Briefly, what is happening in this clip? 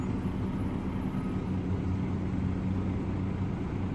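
Mack front-loader garbage truck's diesel engine running steadily.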